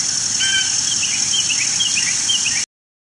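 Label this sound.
bird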